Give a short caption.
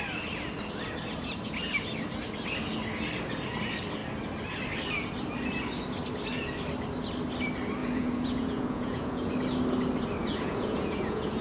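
Background chorus of small birds chirping and twittering, with many short overlapping calls and a low steady hum underneath.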